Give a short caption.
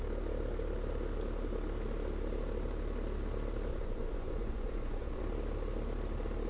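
Heat pump outdoor condenser unit running steadily: the fan and compressor make an even drone with a low electrical hum underneath.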